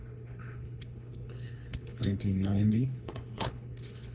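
Half-dollar coins clicking against one another as they are thumbed off the top of a hand-held stack: a few separate sharp clicks. A short low hum from a person's voice comes about two seconds in.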